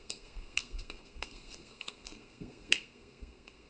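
Irregular small clicks and taps from hands handling a silver heart pendant, its chain and a plastic bag, with the sharpest click about three seconds in.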